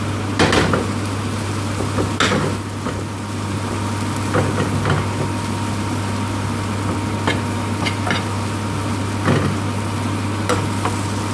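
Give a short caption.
Metal spoon stirring and scraping onions frying with curry powder and turmeric in a frying pan. The spoon clinks irregularly against the pan over a light sizzle and a steady low hum.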